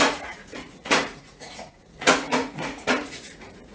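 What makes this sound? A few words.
ball launcher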